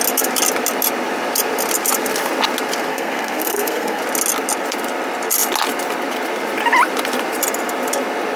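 Sped-up fender fitting on an electric bike: scattered quick clicks, taps and light metallic rattles of parts and tools, with a louder clatter about five seconds in.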